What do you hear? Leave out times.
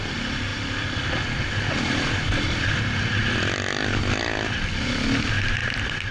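Dirt bike engine running hard and revving up and down as it climbs a rough, rocky track.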